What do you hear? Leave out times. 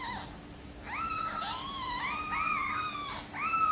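Newborn kittens mewing.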